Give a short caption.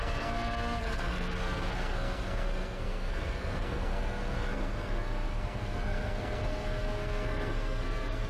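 Spec Miata race car's four-cylinder engine heard from inside the cockpit, under full throttle.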